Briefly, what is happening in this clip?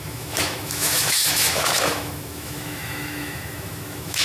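Cotton karate gi snapping and swishing with fast kicks and strikes of a kata: about six short, sharp cracks spaced unevenly, over a low steady hum.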